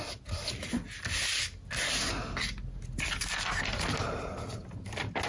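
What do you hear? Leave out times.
Paper being handled by hand in irregular strokes, with rubbing and scratching sounds.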